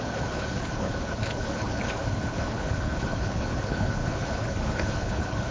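Steady low rumble aboard a solar-electric boat under way, with a thin steady high whine and a few faint clicks.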